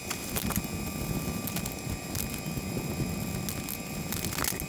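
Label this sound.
utility blade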